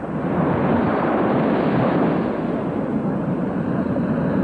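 Ocean surf rushing and washing onto the shore, a steady noise that swells about half a second in.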